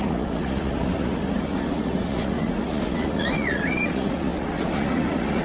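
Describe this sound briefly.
Dennis Dart SLF single-deck bus's diesel engine idling with a steady low drone, heard from inside the passenger saloon; the bus has a blown exhaust.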